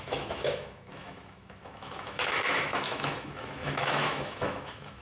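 Cardboard and packaging handled as a product is pulled out of an advent calendar compartment: rustling and scraping noises, the loudest about two seconds in and again about three and a half seconds in.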